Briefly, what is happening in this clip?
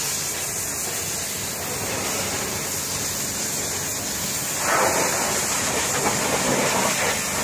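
High-pressure washer jet hissing steadily as water is sprayed over a backhoe loader's steel bodywork, the tone shifting slightly as the spray moves between surfaces.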